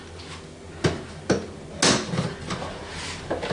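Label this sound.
plastic cover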